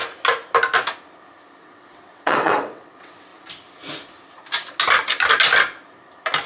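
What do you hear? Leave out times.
A metal knife clinking and scraping against glass as minced garlic is scraped off a small glass bowl and stirred into a glass jar of tomato sauce.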